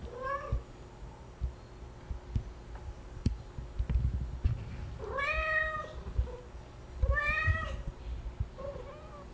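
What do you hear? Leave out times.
Kitten meowing repeatedly, about six arching calls, the first faint.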